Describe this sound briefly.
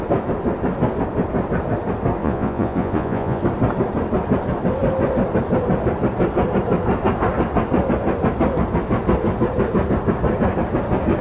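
Steam-hauled train approaching, a rapid regular beat that grows steadily louder.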